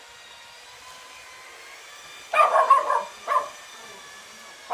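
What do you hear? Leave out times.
A dog barking in short sharp barks.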